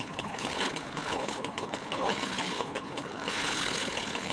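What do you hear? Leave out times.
Several two-stroke motor scooter engines idling together in a group, with louder stretches several times where riders rev them up.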